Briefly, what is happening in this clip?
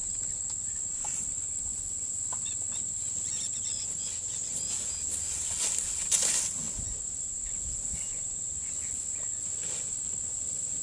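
Steady high-pitched insect buzzing, with a faint low rumble beneath.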